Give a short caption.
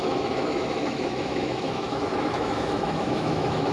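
Steady hiss of a homemade blowerless used-oil stove burning under a wok, with chicken pieces sizzling in hot oil.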